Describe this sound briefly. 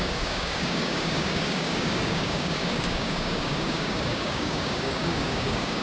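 Steady rushing noise with a low rumble: wind on the microphone outdoors.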